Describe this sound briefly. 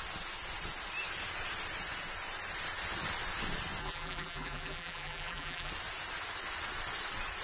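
Sea surf.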